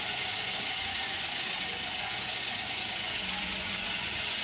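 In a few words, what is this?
drilling machine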